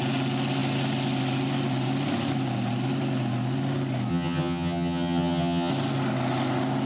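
Supercharged engine of a modified pulling tractor idling steadily, its pitch wavering only slightly.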